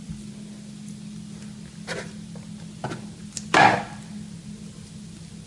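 Plastic parts of a Play-Doh Fun Factory set being handled: two faint clicks, then one sharp plastic clack just before four seconds in as a piece is put down on the table. A low steady hum lies under it.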